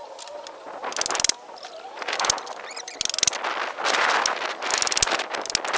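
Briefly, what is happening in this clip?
A hand tool working a wooden formwork plank.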